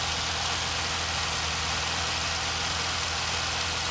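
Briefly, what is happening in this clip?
Volkswagen Beetle's air-cooled flat-four engine idling steadily.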